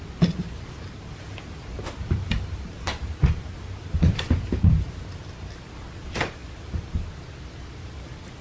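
Scattered soft thumps and light taps of a cat pouncing on and batting at a feather wand toy on a carpeted floor. They bunch together in the middle, the loudest a little past halfway, with a few more after.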